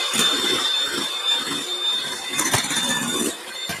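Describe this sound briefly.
Electric hand mixer running, its beaters whipping egg whites in a glass bowl toward stiff peaks. A steady high whine sounds over the whisking.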